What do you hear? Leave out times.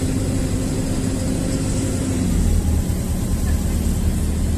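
LiAZ-4292.60 city bus under way, heard from inside the cabin: the diesel engine runs with a steady low hum.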